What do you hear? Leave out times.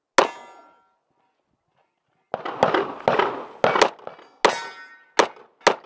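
Rock Island Armory 1911 pistol firing in quick pairs and short strings, about a dozen and a half shots in all.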